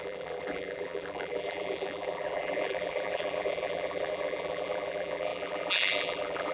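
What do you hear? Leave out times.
O gauge Lionel model trains rolling on three-rail track with a steady rumble of wheels.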